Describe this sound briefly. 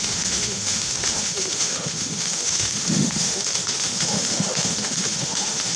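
Wildfire burning through brush and trees: a steady rush of flame with frequent sharp crackles and pops.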